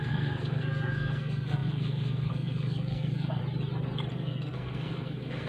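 Steady low hum, with faint wet mouth sounds of someone biting and chewing a ube-dipped strawberry.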